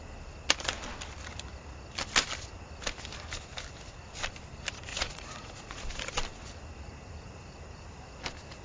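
Banknotes and a brown paper bag being handled: short, irregular paper crinkles and rustles, a dozen or so, over a faint steady hum.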